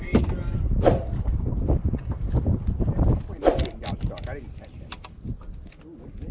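Insects buzzing steadily at a high pitch, starting about half a second in, over a low rumble that fades after the first half and a few sharp knocks.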